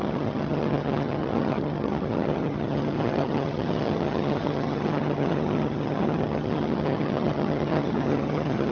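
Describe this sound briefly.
Small Lake Michigan waves breaking and washing up on a sandy shore, a steady rushing surf, with wind buffeting the microphone.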